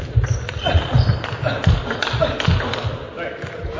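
Table tennis rally: the celluloid ball clicks sharply off the bats and table in quick succession, about two hits a second, with thuds of the players' feet on the court floor.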